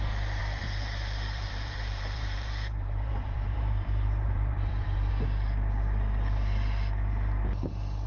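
Hiss of air from a firefighter's breathing-apparatus facepiece that cuts off suddenly about two and a half seconds in and comes back briefly about five and a half seconds in, over a steady low rumble from a fire engine running on the street.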